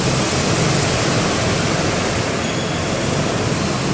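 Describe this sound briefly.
Steady rushing noise, even and unbroken, with no distinct shot or impact standing out.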